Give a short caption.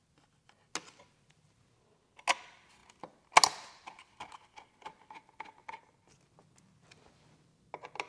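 Bolts being set and driven into a motorcycle battery box with a hand screwdriver: scattered small clicks and clinks.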